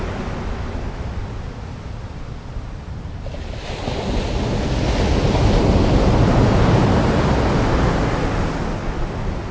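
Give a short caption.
Sea waves breaking and washing up a sandy beach, the surf rising and falling in three slow surges.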